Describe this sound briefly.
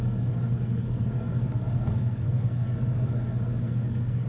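A steady low motor hum with faint higher tones above it, unchanging throughout.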